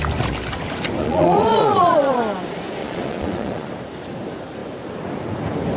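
Sea surf washing in over sand, a steady rush of water. About one and a half seconds in, a short pitched call rises and falls over it.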